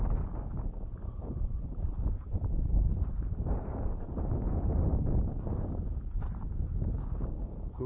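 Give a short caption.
Wind buffeting the microphone: a loud, low noise that rises and falls in gusts.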